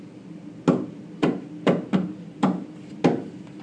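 Hand slaps on the closed wooden key lid of an upright piano, alternating left and right hands: six sharp slaps in an uneven rhythm, each with a short low ring from the piano's body.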